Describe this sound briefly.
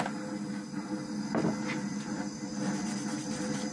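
Gloved hands handling a plastic cooler and a dry-ice-chilled steel cylinder sleeve.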